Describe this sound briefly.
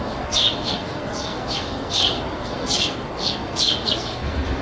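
A bird chirping over and over above a steady distant train rumble.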